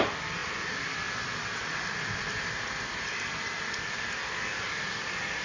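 Steady hiss with a faint high whine from a running machine, with one sharp click just after the start.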